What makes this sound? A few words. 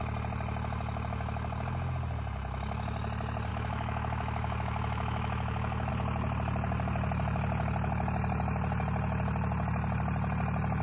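diesel engine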